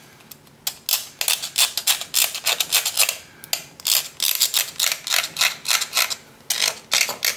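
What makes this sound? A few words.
carving knife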